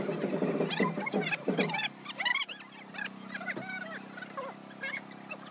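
People's voices talking nearby, with a steady low hum from about one and a half seconds in; the firecracker string is not yet set off.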